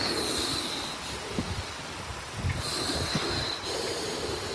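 Outdoor night ambience: a low, irregular rumble with thumps and a steady hiss, and a high buzz that comes in two bursts of about a second, one at the start and one about three seconds in.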